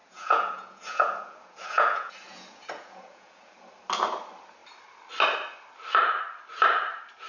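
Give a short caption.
Kitchen knife slicing a peeled raw potato on a wooden cutting board.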